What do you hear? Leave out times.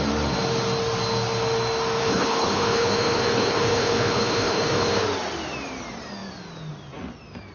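Upright vacuum cleaner running steadily with a whine as it is pushed over a rug.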